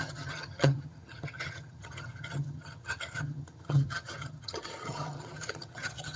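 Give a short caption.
Drain snake cable scraping and rubbing inside an old wall drain pipe, with irregular rasps and sharp clicks as it is worked into the clog of hair and black gunk.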